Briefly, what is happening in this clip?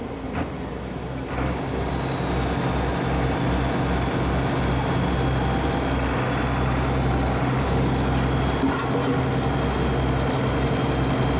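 John Deere 4430 pulling tractor's turbocharged diesel under full throttle on a pull.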